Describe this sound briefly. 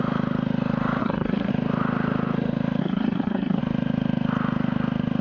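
A small motorbike engine idling steadily close by, with quick even firing pulses.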